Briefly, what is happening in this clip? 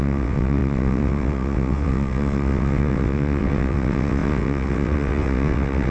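Wind buffeting the microphone with a motorbike's engine running underneath while riding along a street.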